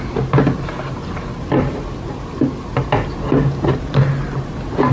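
Monitor stand arm being pushed into the mount on the back of a monitor, with a string of short clicks and knocks, the sharpest about two seconds in.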